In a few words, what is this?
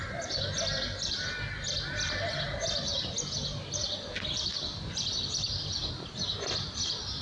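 birds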